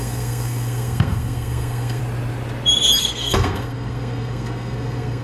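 An oven's door is handled and shut: a knock about a second in, a short high metallic scrape, then a thud as the door closes about three and a half seconds in. A steady low hum runs underneath.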